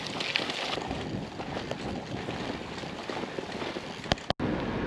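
Wind buffeting the microphone of a handheld camera on a moving bicycle, with rolling noise and small ticks from the bike. About four and a half seconds in, the sound briefly cuts out, and after that the wind is louder and deeper.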